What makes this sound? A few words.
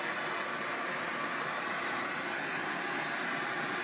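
propane torch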